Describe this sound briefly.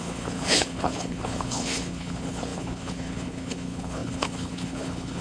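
Nylon camping gear rustling and clicking as it is handled and packed at a tent's doorway.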